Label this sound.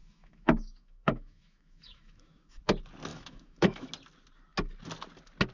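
knocks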